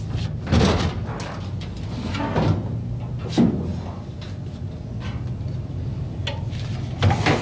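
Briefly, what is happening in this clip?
A shallow drawer being slid out of a specimen cabinet, with scraping rubs and separate knocks from handling.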